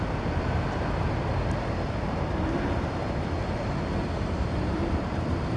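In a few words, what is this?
excavator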